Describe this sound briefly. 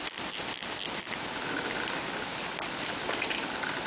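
Crown of a vintage Benrus mechanical wristwatch being turned by hand.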